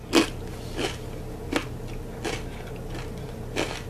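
A person chewing a mouthful of crusty buttered olive bread, with about five irregular crunches as the crust is bitten down.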